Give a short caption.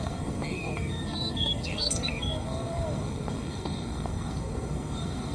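Male Siberian rubythroat singing.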